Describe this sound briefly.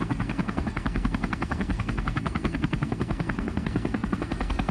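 Helicopter rotor beating steadily in a rapid, even chopping pulse, with a thin high whine held throughout.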